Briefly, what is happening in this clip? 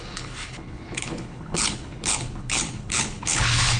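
Hand socket ratchet clicking in runs of quick strokes, with separate sharp clicks of metal tools, as small 6 mm fasteners are undone.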